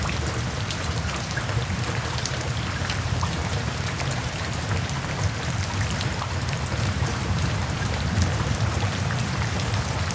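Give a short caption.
Steady rain falling, with many individual drops splashing onto a wet hard surface and a steady low rumble underneath.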